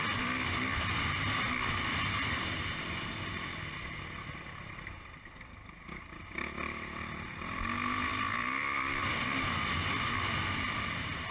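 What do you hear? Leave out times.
Yamaha motocross bike's engine revving up and down under hard riding, heard close from the onboard camera.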